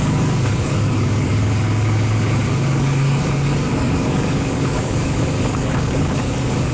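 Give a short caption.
Motor vehicle driving through a road tunnel: steady engine and road noise with a low hum that shifts slightly in pitch now and then.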